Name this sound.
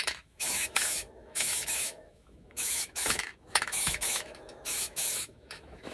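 spray paint can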